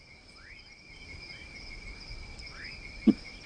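Night insects trilling in a steady high chorus, with faint short chirps over it and one brief sharp click a little past two and a half seconds in.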